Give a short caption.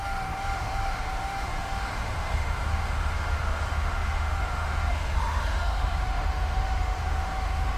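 Coaxial copter's counter-rotating propellers and brushless motors whining steadily in flight, the pitch wavering slightly.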